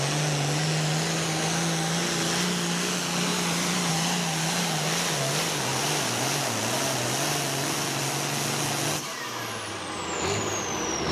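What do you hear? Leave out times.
Turbocharged International Super Pro Farm pulling tractor's diesel engine running under full load.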